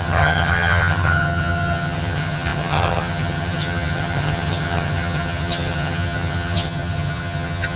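A faint rooster crowing once, a single drawn-out call about half a second in that drops slightly in pitch in its second half, over a steady low hum.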